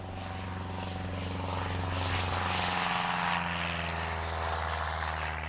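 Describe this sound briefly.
Single-engine propeller light aircraft running at high power on its takeoff run and climb-out, a steady engine-and-propeller drone.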